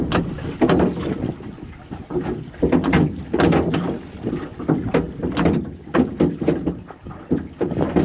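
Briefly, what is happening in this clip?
A fishing net being hauled by hand over the side of a small metal boat: irregular knocks and clatter against the hull, with water sloshing and splashing.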